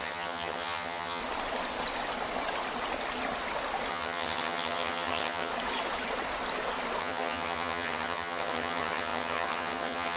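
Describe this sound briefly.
Shallow stream running over bare rock, a steady rush of water.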